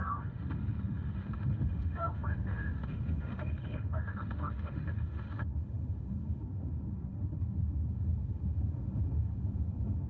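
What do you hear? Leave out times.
Car cabin noise while cruising on a freeway.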